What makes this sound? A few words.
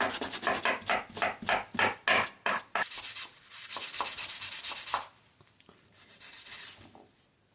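sandpaper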